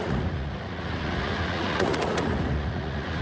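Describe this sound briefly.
Daytime fireworks display.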